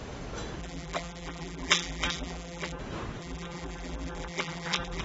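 Irregular light metallic clicks and taps, about eight of them, the sharpest around two seconds in: metal parts being handled at a muck spreader's flail rotor.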